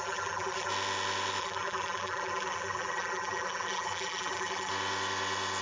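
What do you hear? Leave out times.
Electric power tool working wood and epoxy resin.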